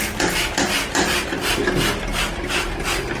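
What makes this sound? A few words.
spray bottle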